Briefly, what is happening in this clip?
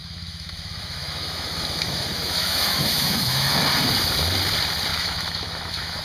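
Off-road buggy engine driving past close, its tyres churning through snow and gravel.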